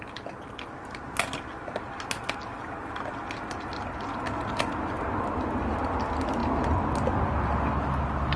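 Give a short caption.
A Dalmatian chewing a piece of barbecued meat, with irregular wet crunches and clicks as it bites.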